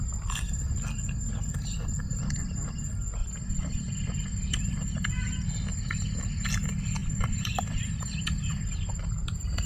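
Insects trilling steadily at a high pitch over a low steady rumble, with scattered small clicks and crunches of people eating and handling raw vegetables.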